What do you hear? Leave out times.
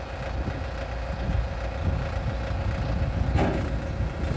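John Deere 990 compact tractor's diesel engine running steadily while it drives a 6 ft King Kutter II rotary tiller through the dirt.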